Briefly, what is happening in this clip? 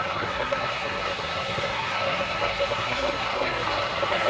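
Airbus A321neo turbofan engines on the landing rollout and while taxiing.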